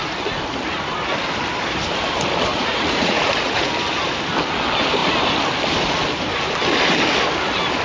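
Wind buffeting the microphone over the wash of high-tide water against the estuary bank, a steady rushing noise, with a short louder rustle about seven seconds in.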